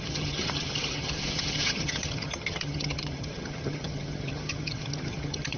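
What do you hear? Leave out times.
Cats crunching dry cat kibble: scattered small crackly clicks over a steady low rumble.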